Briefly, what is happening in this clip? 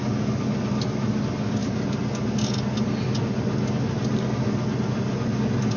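Combine harvester running steadily, heard from inside its cab, a constant low engine hum while it unloads grain through its auger.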